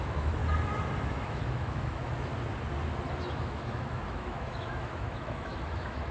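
Steady low outdoor rumble with no distinct events, with a few faint high chirps near the middle.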